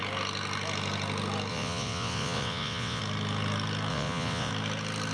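Farm pulling tractor's engine idling steadily as the tractor creeps forward at low throttle.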